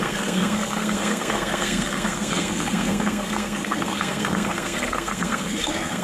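A pot of sweet red bean soup boiling over a medium gas flame: a steady, dense bubbling and popping of the thickening, sugared liquid.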